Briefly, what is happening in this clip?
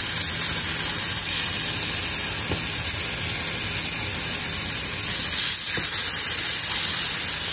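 Seasoned raw chicken cutlets sizzling in hot olive oil in a frying pan.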